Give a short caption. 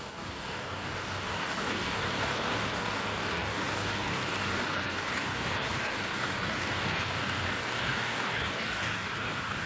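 Antique farm tractor engines running steadily as the tractors drive past.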